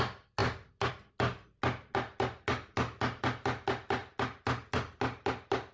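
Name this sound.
hammer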